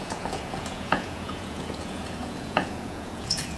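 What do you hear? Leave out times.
Orange halves pressed and twisted by hand on a plastic citrus reamer over a glass bowl: soft wet squishing of the fruit, with about four short sharp clicks spread through.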